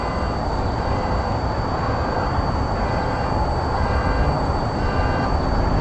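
Steady background noise: a low rumble and hiss with a constant thin high whine, and faint short tones now and then.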